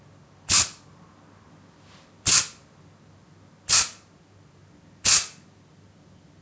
RHYTHMIC SPRAY 1
Sound / noise of a spraycan, good for hi hat as well.
aerosol, air, effect, hh, high-frequencies, rhythm, rhythmic, spray, spraycan